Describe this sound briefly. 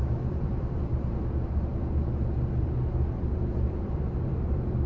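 Scania K280UD double-decker bus's five-cylinder diesel engine and driveline, heard from inside the lower deck.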